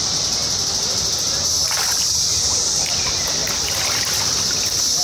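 Summer insect chorus: a steady high-pitched buzzing that swells louder about two seconds in and again near the end. A short burst of noise comes about two seconds in.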